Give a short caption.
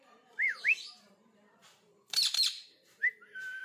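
Ring-necked parakeet whistling.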